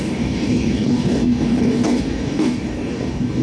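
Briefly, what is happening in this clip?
Bangladesh Railway intercity passenger coaches rolling past close by: a steady rumble of wheels on rail.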